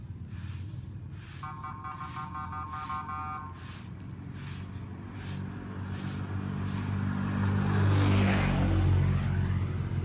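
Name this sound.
broom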